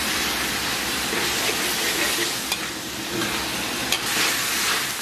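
Diced pork belly sizzling in hot oil in a wok while a metal spatula stirs and tosses it, with a few sharp clicks of the spatula against the wok.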